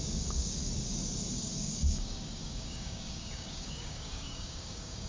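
Steady high-pitched drone of insects, which cuts off about one and a half seconds in, over a low rumble; a brief low bump comes just as the drone stops.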